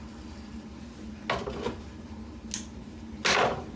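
The leather piece is drawn out from under the raised presser foot of a hand-crank leather patcher sewing machine, with the thread pulled through: a short scraping rustle, a sharp click, then a louder brief scrape near the end.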